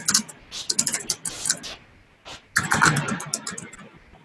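Typing on a computer keyboard: quick runs of keystrokes, a short pause about two seconds in, then a louder flurry of keys and a few scattered taps.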